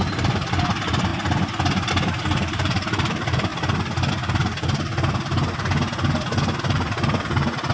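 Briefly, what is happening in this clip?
Boat engine running steadily close by with a fast, even knocking beat.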